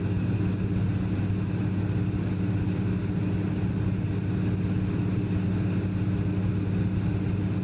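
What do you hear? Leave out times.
A De Havilland Canada DHC-2 Beaver floatplane's piston engine and propeller running steadily in cruise flight, heard from inside the cabin. The low, even drone is loud and does not change, over a wash of air noise.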